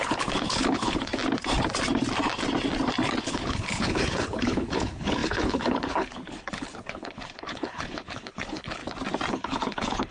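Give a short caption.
Footsteps crunching on dry leaves and forest floor along a trail, an irregular patter of steps from someone walking with a canoe carried overhead.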